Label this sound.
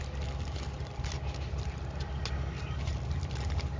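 seed packet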